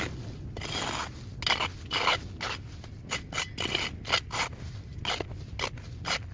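Repeated scraping and cutting strokes of a hand tool working through overgrown vegetation, irregular at about two a second, a few strokes drawn out longer than the rest.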